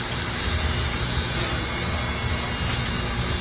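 Steady low hum with a faint hiss, room tone with no distinct event.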